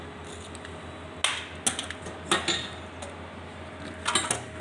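Sharp metallic clicks and clinks from hands working at the spark plug and plug lead of a concrete power trowel's small gasoline engine, in two short clusters, over a steady low hum.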